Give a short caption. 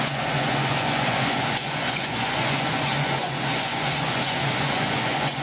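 Steady mechanical hum with hiss, with a few light clinks of a metal spoon against a stainless steel pot as soup is stirred.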